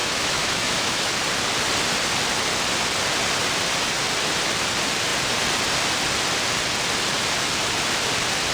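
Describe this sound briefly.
Steady radio static: the unsquelched AM hiss of an SDRplay RSP1 software-defined receiver tuned to an air-band channel with no signal on it, the dead air between air-traffic-control transmissions.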